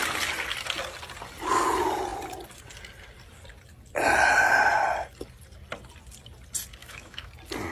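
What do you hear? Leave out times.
A man sitting in an ice-cold water tank, gasping and crying out in short bursts.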